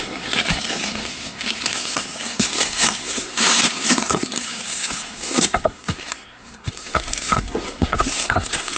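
Hiker's footsteps crunching through dry leaf litter, twigs and brush, with branches rustling against the body, in an uneven walking rhythm.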